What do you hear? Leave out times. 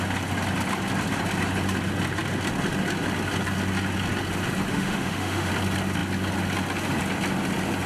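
Kubota DC-70 combine harvester's diesel engine running steadily while the machine cuts and threshes rice: a constant, even drone with a low hum.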